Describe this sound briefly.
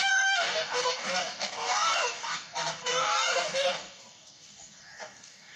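White domestic geese honking in bursts of rapid, repeated calls.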